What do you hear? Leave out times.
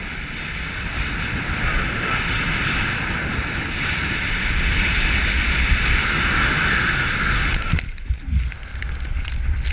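Wind rushing over the camera microphone with skis hissing on snow during a fast downhill ski run, growing louder as speed builds.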